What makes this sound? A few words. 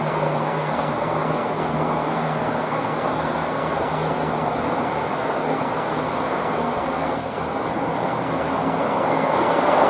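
diesel train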